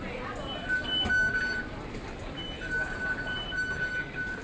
Walking out of the station, Binaural recordings, Sony PCM D100 + Soundman OKM II